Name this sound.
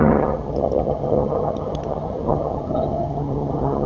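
jet engine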